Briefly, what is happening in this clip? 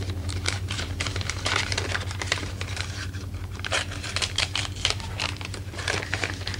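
Gift wrapping paper being crinkled and torn open, in scattered bursts of rustling and small crackles, over a steady low hum.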